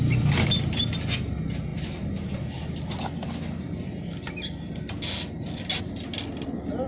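Light scattered clicks and knocks of wooden popsicle-stick pieces and a hot glue gun being handled, over a low steady rumble.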